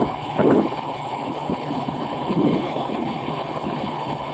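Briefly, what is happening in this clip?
Quadcopter's electric motors and propellers running at a steady hover hum, holding position in a breeze. A few louder gusts of wind hit the microphone along the way.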